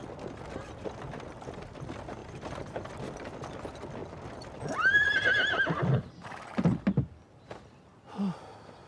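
Horses' hooves clip-clopping amid the clatter of a marching troop. About four and a half seconds in, a horse whinnies loudly with one long, wavering call. A few scattered thuds follow.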